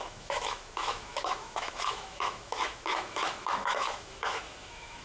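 A spoon and a plastic box knocking as flour is tapped out onto a steel plate: a quick run of about a dozen sharp taps, roughly three a second, stopping about two-thirds of the way through.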